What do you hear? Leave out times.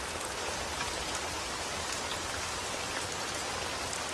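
Steady, even rain falling, with scattered louder individual drops ticking now and then.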